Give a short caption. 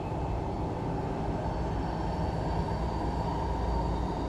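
DT3 subway train heard from inside the passenger car.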